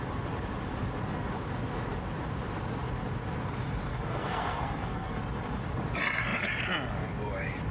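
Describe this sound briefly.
Road and engine noise heard inside a moving car.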